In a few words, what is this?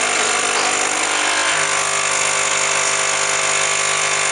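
espresso machine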